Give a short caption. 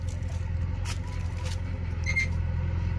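Mahindra 575 DI tractor's diesel engine idling with a steady low rumble.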